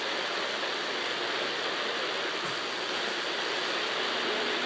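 CB radio receiver static: a steady, even hiss from the speaker between transmissions, with no signal coming in.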